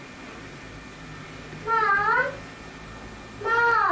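Two short, high, wavering vocal calls about a second and a half apart, in the manner of a meow or a child's sung note.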